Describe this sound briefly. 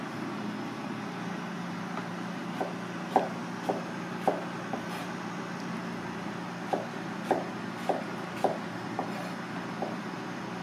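Kitchen knife slicing a green vegetable on a plastic cutting board: about sixteen crisp knocks of the blade hitting the board, coming in short uneven runs, over a steady low hum.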